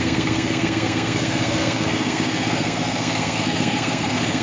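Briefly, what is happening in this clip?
Band sawmill running steadily as its blade cuts a slab lengthwise off a pine log, an even machine hum with no break.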